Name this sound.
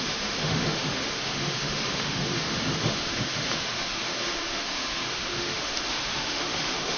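thunderstorm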